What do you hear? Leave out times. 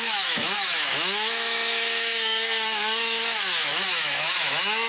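Husqvarna 550 XP Mark II 50 cc two-stroke chainsaw bucking sawmill slab wood into firewood, its engine revving up and down again and again as cut follows cut.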